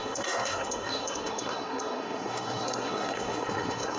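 Thick spinach-and-chicken gravy simmering in a pan, bubbling with many small pops and plops; it has just been thinned with half a glass of water. Two light metallic clinks come near the start, about half a second apart.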